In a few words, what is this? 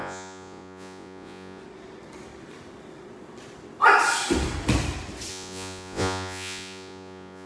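karate practice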